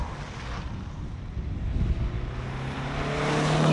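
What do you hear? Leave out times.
Stage 2 remapped Hyundai Verna 1.6 CRDi diesel with an aftermarket downpipe and a smaller muffler, driven hard past the camera several times. Its engine note rises under acceleration.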